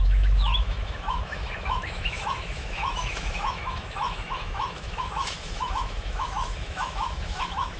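Small bird chirping over and over, short hooked notes two to three a second and a little quicker near the end, with fainter higher chirps among them.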